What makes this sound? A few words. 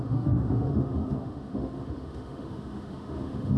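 thunder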